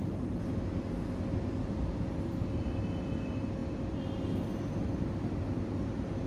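Steady low rumble of background noise with a faint steady hum, heard in the prayer hall during a silent pause between the imam's takbirs.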